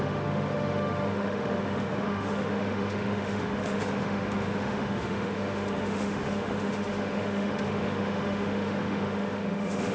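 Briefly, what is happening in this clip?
Steady low background hum, like distant road traffic.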